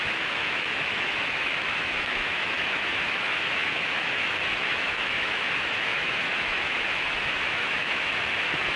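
Heavy rain falling steadily on the forest foliage, an even hiss with no breaks.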